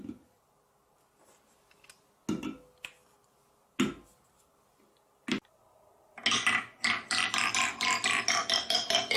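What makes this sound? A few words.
marble run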